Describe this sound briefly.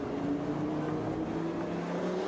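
Sports-car engines heard from inside a car's cabin in slow town traffic: a steady low engine note.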